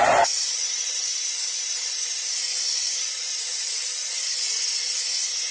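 Hand-held hair dryer blowing. It gives a full rushing noise for about the first half-second, then a steady, thin, high-pitched hiss.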